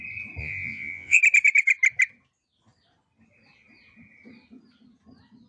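Female yellow-vented bulbul (trucukan) calling to males: a harsh buzzy note, then a fast run of about nine loud, sharp notes, then a second, shorter buzzy note. A low rumble runs under the first part.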